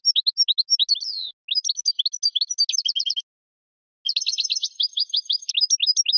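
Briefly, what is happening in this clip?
European goldfinch singing: rapid twittering phrases of quick high notes, in four bursts with short pauses between them.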